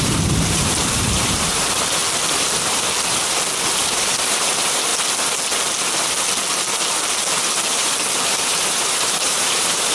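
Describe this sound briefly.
Steady rain hissing down.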